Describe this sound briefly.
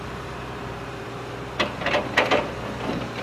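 Caterpillar excavator and MAN tipper truck diesel engines running steadily, with the excavator's engine and hydraulics rising and falling in pitch as it works.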